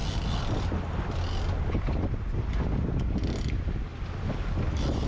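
Boat engine running with a steady low hum, wind buffeting the microphone and water noise around the hull, broken by four short bursts of high hiss.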